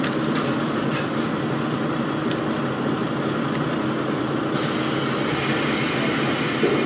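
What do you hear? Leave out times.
Diesel railcar's engine idling steadily, heard from inside the cabin while the car stands still.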